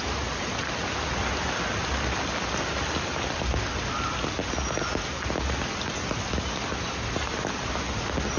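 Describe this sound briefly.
Steady rain, with frequent sharp drop hits on an umbrella overhead.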